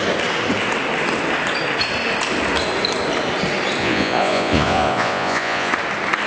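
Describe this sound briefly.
Table tennis balls clicking off bats and tables in rallies: a rapid, irregular patter of sharp ticks from several tables playing at once.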